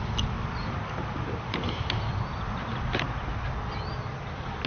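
A few light clicks, scattered over several seconds, from the Beretta ARX-100 rifle's charging handle as it is pulled out and rotated inwards into its detent.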